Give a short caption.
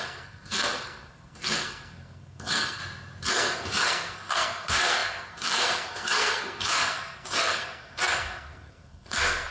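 Notched steel trowel scraping thinset mortar onto a concrete floor.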